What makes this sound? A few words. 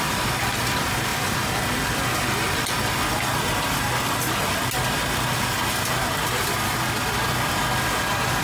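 engine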